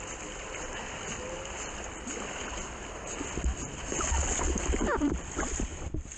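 Water rushing past a wakeboard and a board-mounted camera as it glides in. About halfway through it turns louder and choppier, with splashing and gurgling as the board slows and sinks into shallow water.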